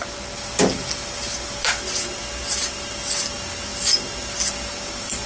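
Small plastic clicks and light rubbing as a lens adaptor is turned and fitted together by hand, with one sharp click a little over one and a half seconds in and softer ticks scattered through.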